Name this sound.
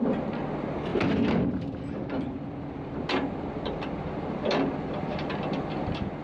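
engine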